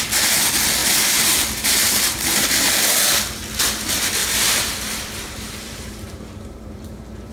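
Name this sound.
plastic bag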